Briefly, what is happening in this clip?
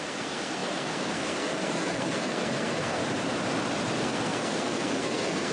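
Steady rushing outdoor background noise.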